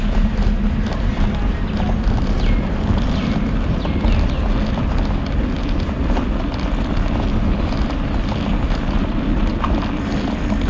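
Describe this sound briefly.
Wind buffeting and rolling noise picked up by a handlebar-mounted GoPro Hero 9 on a moving bicycle, with a few sharp knocks as the bike jolts over bumps.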